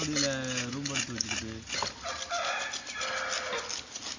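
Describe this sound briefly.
Chickens calling.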